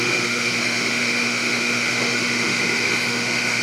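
Aoyue 2703A+ rework station's hot air system running steadily, its built-in air pump pushing air out through the hot air gun at a setting of 80P while the gun heats up: a steady hum with a hiss of air.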